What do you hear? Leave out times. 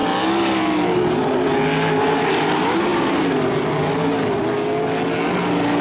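Several winged sprint cars' V8 engines running at once in a race, their pitch rising and falling as the drivers lift and get back on the throttle through the turns.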